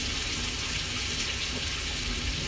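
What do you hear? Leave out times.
Simulated rain: a steady, even hiss over a low rumble.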